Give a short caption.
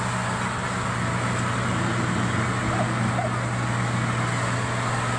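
A motor vehicle's engine running steadily: a constant low hum under an even wash of noise.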